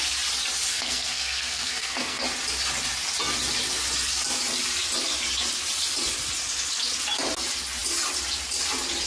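Sliced onions sizzling in hot oil in a metal kadhai, a steady hiss with scattered crackles and clicks as the pan is stirred; one sharp knock comes about seven seconds in.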